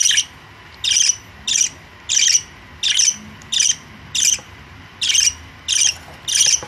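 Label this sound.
budgerigar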